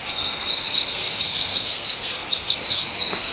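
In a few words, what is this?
bird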